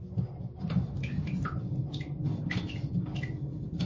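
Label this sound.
shutoff valve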